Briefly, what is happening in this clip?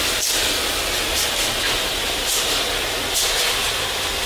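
Hand pump pressure sprayer spraying a fine jet of water from its lance onto a bare masonry door reveal, wetting it before plastering.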